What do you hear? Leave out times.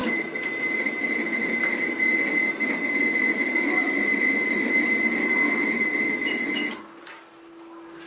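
A4 flatbed inkjet printer: a steady low hum with scattered light clicks as USB flash drives are set on its tray.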